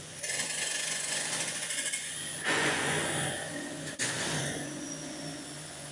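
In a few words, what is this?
power tool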